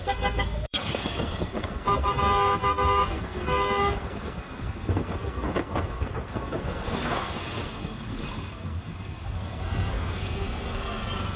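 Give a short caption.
Street traffic heard from inside a moving car: steady road and engine rumble with repeated vehicle horn honks.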